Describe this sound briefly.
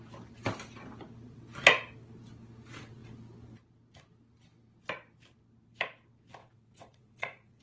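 Chef's knife knocking on a wooden cutting board and clinking against a glass bowl while onion and red pepper are cut, with scattered sharp taps over a steady low hum.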